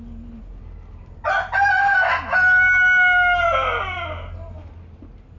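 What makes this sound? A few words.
rooster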